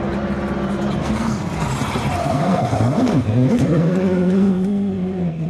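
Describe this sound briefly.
Rally car engine passing close.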